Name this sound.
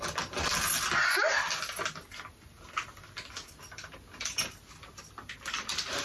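plastic bag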